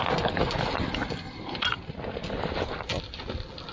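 Small wood fire in a metal tent stove crackling, with irregular sharp pops and clicks and one louder crack about two seconds in, as the bark and kindling catch.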